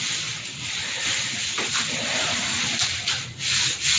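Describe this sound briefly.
Hand sanding and rubbing on the painted surface of a balsa model airplane.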